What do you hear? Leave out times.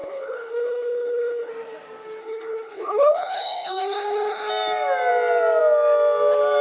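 A pack of Hudson Bay wolves howling together in chorus, several long howls at different pitches overlapping.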